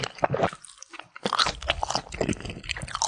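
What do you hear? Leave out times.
Close-miked chewing of a full mouthful of sauced Korean fried chicken.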